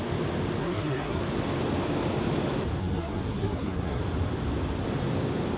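Steady city background noise: a constant low rumble and hiss with a faint steady hum running underneath.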